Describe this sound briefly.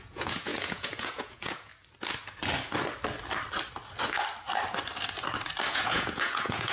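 Stiff clear plastic blister packaging being cut with scissors and pulled apart by hand: irregular crinkling and crackling.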